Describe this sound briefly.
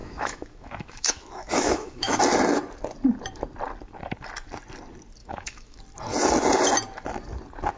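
Close-miked eating of luosifen rice noodles.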